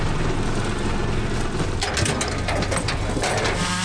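Tractor engine running steadily, with a burst of cracking and snapping branches about two seconds in.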